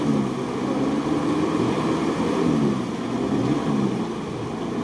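Off-road 4x4 engine revving up and down over and over while driving through mud and water.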